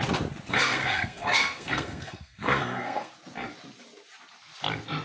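Domestic pigs grunting: a run of rough grunts, then a lull of about a second before one more grunt near the end.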